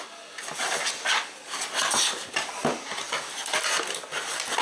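Motherboard accessories in small plastic bags being handled and set down on a wooden board: crinkling plastic with irregular light knocks and clicks.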